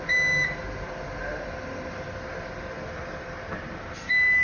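Prolink online UPS alarm beeping twice, two short high beeps about four seconds apart, over a steady hum. With the battery indicator lit, the beeps are the unit's periodic alarm for running on battery.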